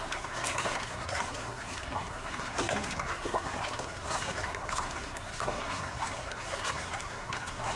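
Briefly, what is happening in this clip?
Water trickling and gurgling close beside a boat, an unbroken run of small irregular splashes and drips over a low steady hum.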